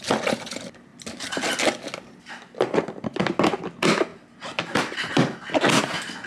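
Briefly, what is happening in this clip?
Kitchen prep handling sounds: plastic packaging crinkling and tearing, with dishes and utensils clinking in quick irregular clicks.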